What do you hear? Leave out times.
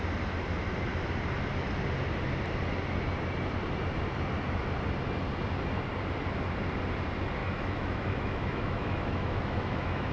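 Airbus A320-family airliner's jet engines running on the runway with a steady rumble.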